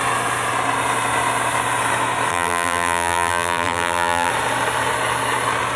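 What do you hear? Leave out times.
Plumbing torch flame hissing steadily while a copper pipe fitting is sweated with solder.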